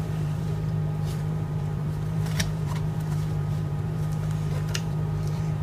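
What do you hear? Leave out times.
Pages of a picture book being handled and turned, a few soft clicks and rustles spread through the pause, over a steady low hum.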